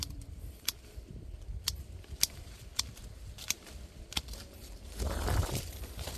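Hand pruning shears snipping on durian branches: a run of sharp, irregular clicks. Leaves and twigs rustle about five and a half seconds in.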